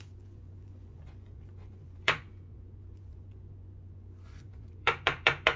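Sharp clicks of a hard plastic card holder handled in gloved hands: a single click about two seconds in, then a quick run of about seven clicks, some five a second, near the end.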